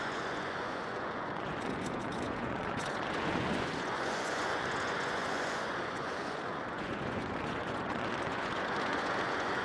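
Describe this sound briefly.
Onboard sound of a Multiplex Panda Sport RC plane in flight: its electric motor and propeller running, with heavy wind rush on the plane's own microphone.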